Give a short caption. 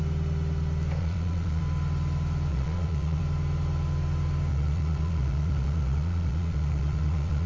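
Allis Chalmers C50 forklift engine running steadily while the forks are raised and lowered.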